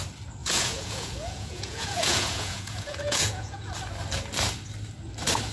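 A hand-held blade slashing through thick grass and weeds. Five sharp swishing strokes come roughly once a second, each cut off quickly.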